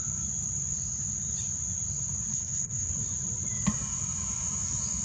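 Insects chirring in one continuous, steady high-pitched drone, with a low rumble underneath and a single soft click about three and a half seconds in.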